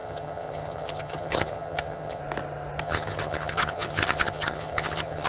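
Clear plastic vacuum-sealer bag crinkling and rustling in the hands as it is opened and catfish fillets are slid into it, the crinkles coming thicker in the second half. A faint steady hum runs underneath.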